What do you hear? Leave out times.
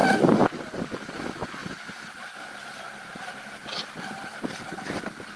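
Honeybees buzzing in a steady hum around hives stacked on a truck tray.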